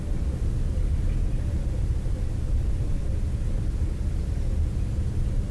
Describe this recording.
Inside church with blackbird calls outside ... lavalier mics in parabolic ... background noise ... bird calls ... pheasant ...